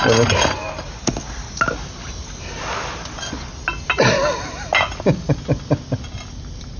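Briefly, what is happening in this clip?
A hammer striking a metal ingot mould to knock out freshly cast copper, giving a series of metallic clinks and knocks.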